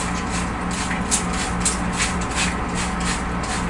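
Frosted privacy window film being pressed and smoothed by hand on wet glass, making short, sharp, irregular clicks about twice a second, over a steady low hum.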